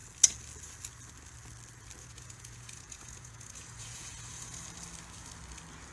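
An egg tapped sharply twice, about a second apart, against the rim of a stainless steel frying pan, then eggs frying with a steady sizzle and crackle in the pan over fire pit flames.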